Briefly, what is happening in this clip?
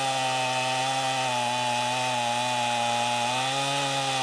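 Holzfforma G255 45cc two-stroke chainsaw, a Stihl MS250 clone with a freshly tuned high-speed needle, running near full throttle as it cuts slices off a hard, dried-out walnut log.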